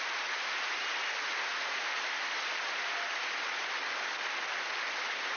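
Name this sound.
crowd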